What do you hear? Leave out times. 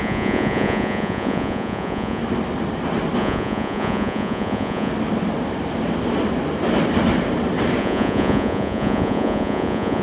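Moscow metro train running, heard from inside the carriage: a steady rumble and rattle of wheels on rail.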